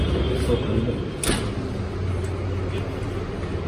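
A steady low rumble under faint, indistinct voice sounds, with one short sharp noise about one and a half seconds in.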